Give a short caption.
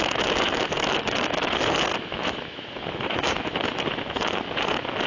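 Air rushing past the open window of a moving passenger train and buffeting the microphone, over the steady rumble of the carriage running on the track.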